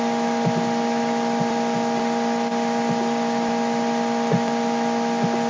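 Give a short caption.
Low, steady electrical hum made of several fixed tones, with a few faint scattered ticks.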